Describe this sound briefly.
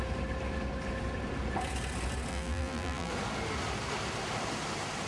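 A passenger ferry's engine hums steadily under water noise.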